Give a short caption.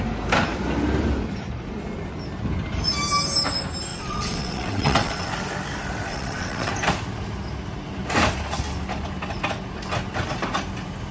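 Peterbilt 320 garbage truck's engine running steadily while its automated side-loader arm lifts and dumps trash carts. The hydraulic arm rises with a whine, and the carts clank and bang repeatedly as they are tipped, shaken out and set back down.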